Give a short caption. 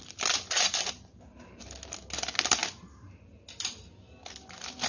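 Clear cellophane wrapping crinkling as it is pulled off a packaged table tennis rubber, coming and going with short pauses.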